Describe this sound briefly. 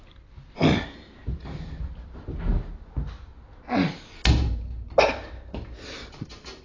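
A series of scattered thumps and knocks.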